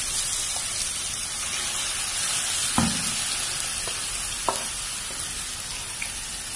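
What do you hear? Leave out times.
Marinated prawns sizzling as they shallow-fry in oil in a non-stick frying pan, a steady hiss that slowly dies down. Now and then the clicks and knocks of a wooden spatula as the prawns are scraped in and stirred.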